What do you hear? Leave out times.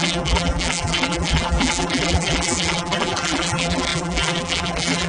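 Camera shutters clicking in rapid, irregular succession during a posed handover, over a background of low voices.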